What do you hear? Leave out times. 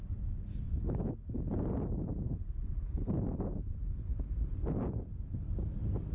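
Heavy diesel engines of dump trucks and an excavator running amid street traffic.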